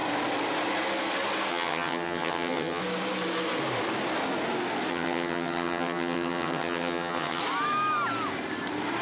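A pack of dirt-track Modified race cars running at speed around an oval, their engines a loud, continuous drone whose pitch shifts up and down as they lap.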